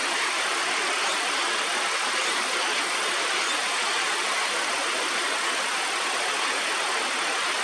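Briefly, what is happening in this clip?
Steady rush of flowing water, an even unbroken hiss with no rise or fall.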